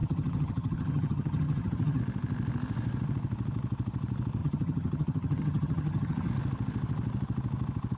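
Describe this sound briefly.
Dirt bike engine running steadily at low revs, its firing pulses even and unbroken.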